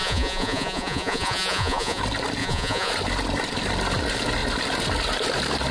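Stream water pouring steadily from a split-bamboo pipe spout and splashing against a man's mouth as he drinks from it.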